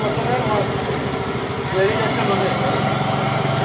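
Small motor scooter's engine idling steadily while stopped, with voices talking over it.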